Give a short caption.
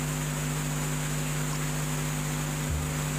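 A low, steady electrical hum over faint hiss.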